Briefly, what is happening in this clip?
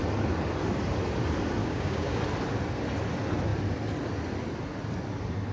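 Low, steady rumble of a large passing vehicle in city traffic.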